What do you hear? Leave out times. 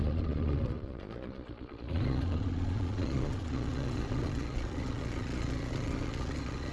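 Honda XR150L's single-cylinder four-stroke engine running as the bike is ridden over a rough stone-and-dirt trail.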